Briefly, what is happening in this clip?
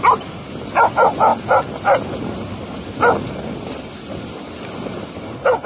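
A dog barking in short, sharp barks.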